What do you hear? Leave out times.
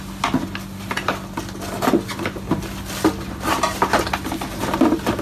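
Plastic air filter housing of an Audi 100 C3 being handled and worked free by hand: irregular clicks, knocks and rattles of plastic against metal parts in the engine bay.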